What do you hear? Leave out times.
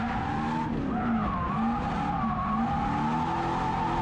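LS V8-swapped BMW E30 drifting, heard from inside the cabin: the engine revs rise and fall again and again while the tires give a steady, high squeal.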